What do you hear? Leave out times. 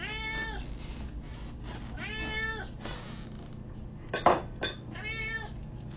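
Hungry domestic cat meowing repeatedly for food.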